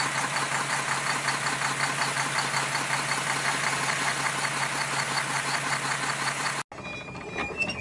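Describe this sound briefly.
A steady engine-like running drone with a low hum and a fine, fast rattle.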